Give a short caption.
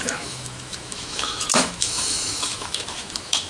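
Irregular small clicks, taps and light scraping of 3D-printed plastic prop parts being worked with a metal multi-tool, with a handful of sharper clicks spread through.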